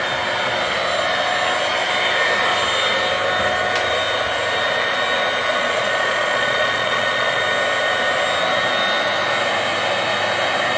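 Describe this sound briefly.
Dirt Devil stick vacuum running with a steady whine.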